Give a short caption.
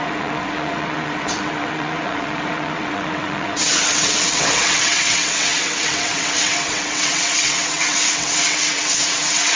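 Hyundai-Kia SKT21 CNC turning lathe running a machining cycle on a 60 HRC hardened workpiece: a steady machine hum and whine.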